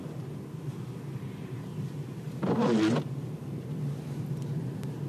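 Steady low rumble of a Fiat car driving on a snow-covered road, heard from inside the cabin. About two and a half seconds in comes one brief, loud human vocal sound.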